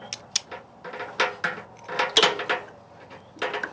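Hand-and-tool handling noise: a string of irregular clicks, taps and short scrapes, loudest about two and a half seconds in, as a stiff rubber hose is worked off a riding mower's carburetor.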